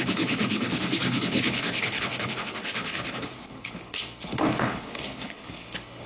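A felt-tip marker scribbling fast back and forth on brown grocery-bag paper, colouring in an area with quick, even rubbing strokes. About four seconds in the scribbling stops and there are a few sharp clicks and knocks as the marker is put down on the table.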